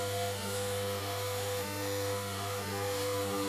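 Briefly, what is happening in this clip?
Festool cordless insulation saw running on a guide rail and cutting through foil-faced PIR insulation board: a steady, loud, whining drone.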